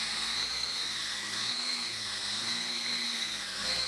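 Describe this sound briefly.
E-sky Lama coaxial RC helicopter's small electric motors and rotors whining steadily.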